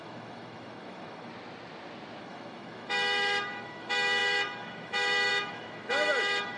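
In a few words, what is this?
car horn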